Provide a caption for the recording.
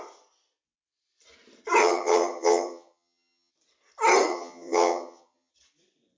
Sound effects > Animals
A dog barking and yipping. Performed by Jasper, the Judy family's dog.